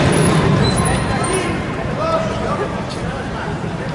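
Reverberant indoor arena noise: a sharp burst right at the start as the trials motorcycle hops up onto a rock, then a steady hum of crowd chatter and distant voices.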